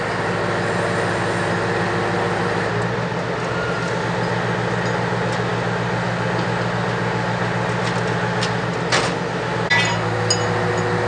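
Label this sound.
engine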